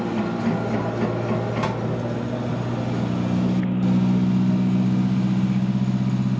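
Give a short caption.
Hobart 4046 meat grinder's 5 HP three-phase motor running empty with a steady hum.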